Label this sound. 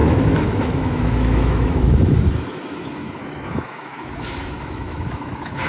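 garbage truck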